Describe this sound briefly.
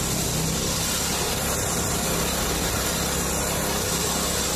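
Petrol-engined walk-behind concrete saw running steadily, its blade cutting wet concrete pavement.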